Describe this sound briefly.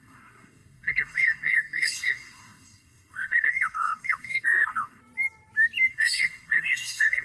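Wild-caught white-rumped shama singing.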